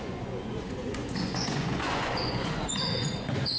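Basketball being bounced on a gym's hardwood court, with sneakers squeaking on the floor about two and a half seconds in. Both ride over a steady murmur of gym noise.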